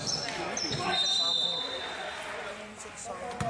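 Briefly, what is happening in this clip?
A basketball being dribbled and bouncing on a hardwood gym floor during play, with players' voices calling out in a large echoing hall.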